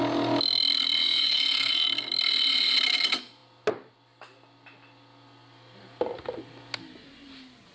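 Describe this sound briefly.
Wood lathe running while a gouge cuts a spinning ash blank: a steady motor hum under a hissing cut that turns to a higher, ringing whine.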